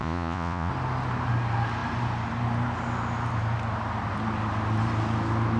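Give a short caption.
Mitsubishi Lancer Evolution's turbocharged four-cylinder engine working hard around a tight course.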